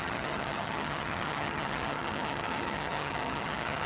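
Diesel railcar standing with its engine idling: a steady drone with a low throb pulsing a few times a second, under an even hiss.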